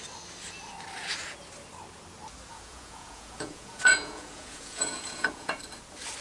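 A small metal part clinks sharply once about three and a half seconds in, ringing briefly, followed by a few lighter clicks and taps as the drill parts are handled.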